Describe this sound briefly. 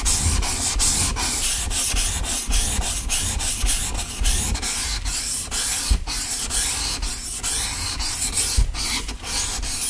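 Steel knife blade being sharpened on a wet whetstone: a few scattered knocks and scrapes.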